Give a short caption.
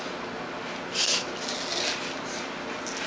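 White athletic tape being pulled off the roll and wrapped around a wrist: irregular short rasps of tape peeling and rubbing.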